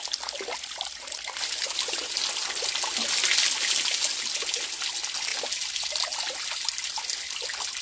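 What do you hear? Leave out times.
Water running from a bamboo spout into a wooden tub and trickling over onto the ground, with small splashes as leafy greens are washed in the tub.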